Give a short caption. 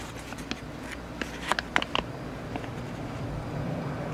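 Thin clear plastic blister tray crinkling and clicking as it is handled and flexed in the hands.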